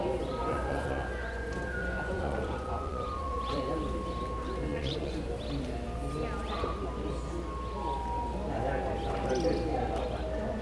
In the square in front of the station, Small village, Traffic Sound, Many people gathered in the evening outside the station square
Zoom H2n MS +XY
Taitung County, Taiwan, 5 September 2014